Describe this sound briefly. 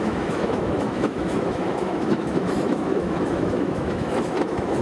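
Steam-hauled heritage passenger train running at speed, heard from an open carriage window: a steady rumble with the wheels clattering over the rail joints.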